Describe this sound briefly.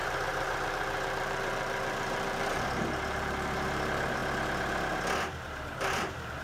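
Inboard diesel engine of a Yamaha DY29 boat idling steadily, heard from the open engine bay.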